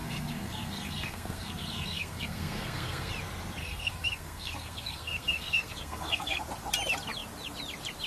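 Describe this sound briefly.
A flock of chickens clucking while feeding together. There is a constant chatter of many short, high calls overlapping one another.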